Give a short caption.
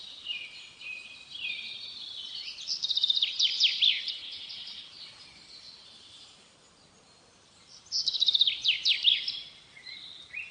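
A songbird singing.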